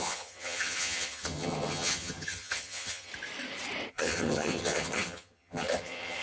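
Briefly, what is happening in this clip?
A MalloMe cookware set being unpacked and handled: pots, lids, bowls and utensils clink and knock against each other and the cooktop, with handling noise between the knocks. The sound comes in short stretches broken by sudden gaps.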